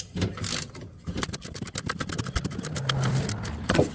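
Hand ratchet clicking in a fast run as it snugs down the self-locking nuts on an air-intake box mount, with a couple of knocks of the tool against the box. A low steady hum sits underneath.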